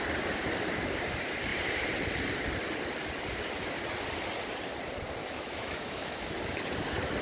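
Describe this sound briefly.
Small sea waves breaking and washing up onto a sandy shore.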